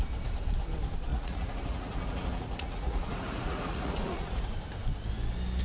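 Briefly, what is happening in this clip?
Outdoor street noise: a heavy, steady low rumble with a few faint clicks.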